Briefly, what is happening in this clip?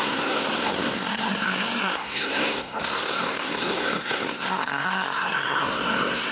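Two Dewalt impact drivers, a 20V DCF787 and a 12V DCF801, hammering away at once as they drive screws into a wooden beam, with short breaks between screws.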